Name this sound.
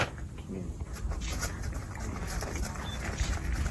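horse hooves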